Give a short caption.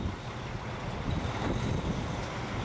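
Semi-truck with a tanker trailer driving past through slush, its diesel engine humming steadily over the hiss of tyres, growing louder as it comes close.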